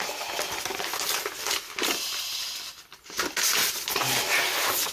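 Crinkling and rustling of a cross-stitch kit's plastic packaging and its printed paper sheet as they are opened and handled, in irregular handfuls with a short pause about three seconds in.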